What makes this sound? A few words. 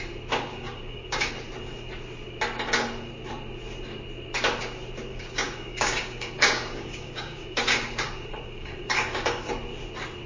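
plastic parts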